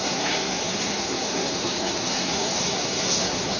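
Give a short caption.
Steady outdoor town background noise, a continuous distant rumble like traffic or trains.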